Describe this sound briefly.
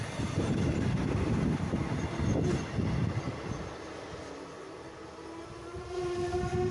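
Diesel railbus SA103-004 running through a station at speed.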